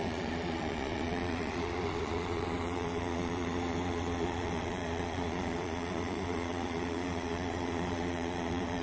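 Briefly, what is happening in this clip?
Rotary piling rig's diesel engine running steadily as it works the kelly bar and drilling tool in the borehole.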